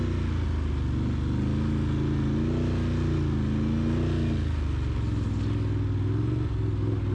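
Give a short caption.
Can-Am Outlander 850 XT ATV's Rotax V-twin engine running under way on a trail, its revs rising and falling again and again with the throttle.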